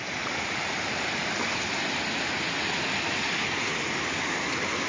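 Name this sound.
ocean surf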